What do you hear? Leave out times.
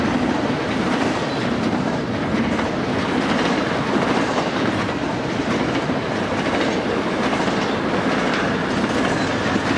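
Double-stack intermodal freight cars rolling past at speed: a steady, loud rumble of steel wheels on rail with a continuous run of clicks from the wheels over the track.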